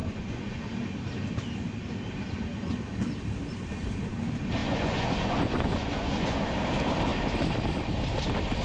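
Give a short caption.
Express train heard from an open window of a moving coach: steady rumble of wheels on the track with faint clicks.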